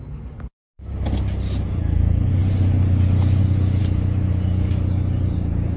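Car engine running, heard from inside the car's cabin: a steady low hum that comes in after a short break of silence about a second in and holds steady.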